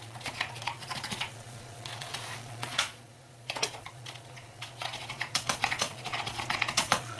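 Typing on a Zenith Data Systems RS 6000 keyboard: quick runs of key clicks with a short pause a little after two and a half seconds in. Under it runs a steady low hum, the ambient noise of the old micro AmigaOne computer.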